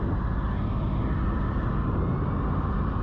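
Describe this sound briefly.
Wind rushing over the microphone on a moving Harley-Davidson LiveWire electric motorcycle, with the steady high whine of its electric drive on top, drifting slightly up and down in pitch.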